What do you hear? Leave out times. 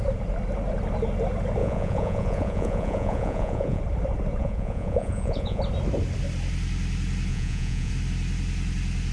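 A narrowboat's inboard engine running steadily at cruising speed, a low even rumble.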